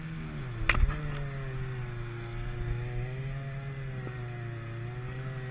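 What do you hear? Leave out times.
A small gasoline engine runs steadily in the background, its pitch dipping and recovering now and then as if under load. A splitting maul strikes firewood rounds with sharp knocks.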